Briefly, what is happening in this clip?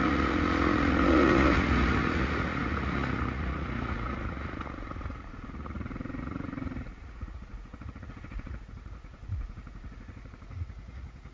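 Husqvarna SM610S single-cylinder motorcycle engine running under way on a gravel track, with rumble and clatter from the ride.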